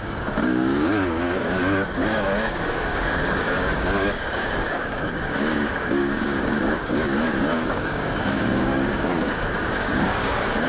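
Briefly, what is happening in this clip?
Dirt bike engine heard from on board, its pitch climbing and dropping back again and again as the rider accelerates, shifts and backs off around a motocross track.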